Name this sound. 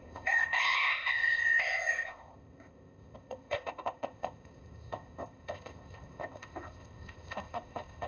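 chicken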